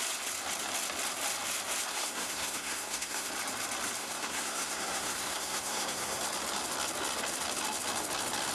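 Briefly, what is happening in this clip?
Electric trolley snow sweeper's rotary broom spinning and brushing snow off the rails: a loud, steady rush with fast fine ticking.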